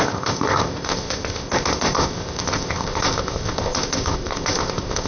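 Typing on the Samsung Galaxy Book Pro 360 5G laptop's keyboard: a quiet, steady run of key clicks at an uneven typing pace.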